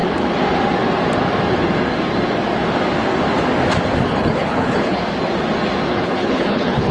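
Steady noise of airliner jet engines at an airport, running evenly throughout.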